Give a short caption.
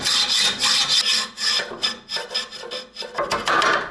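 Hand hacksaw cutting through a rusty iron axe head held in a bench vise, in quick, even back-and-forth strokes.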